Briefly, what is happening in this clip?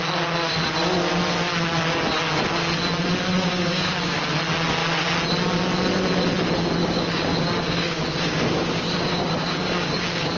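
Quadcopter's electric motors and propellers buzzing steadily in a hover, their pitch drifting slightly up and down as the motor speeds adjust.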